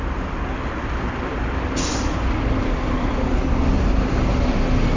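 Street traffic: a large vehicle's engine running low and growing louder, with a short hiss about two seconds in.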